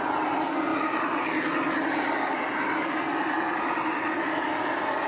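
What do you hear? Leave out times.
Garden-scale model train of a Conrail diesel locomotive and freight boxcars running along its track, making a steady rolling sound.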